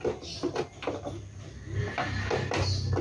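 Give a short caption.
Screwdriver turning screws into the plastic front panel of a Swan F16 electric knapsack sprayer: a run of small irregular clicks and knocks of metal on plastic.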